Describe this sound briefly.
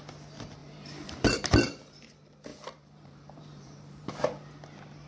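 Red plastic push-down vegetable chopper being worked: scattered knocks and clacks of plastic as a slice is set on the blade grid and pressed through.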